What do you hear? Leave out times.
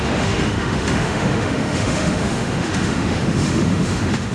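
Covered hopper cars of a freight train rolling past close by: a loud, steady rumble of steel wheels on rail, with a run of clicks as the wheels cross rail joints.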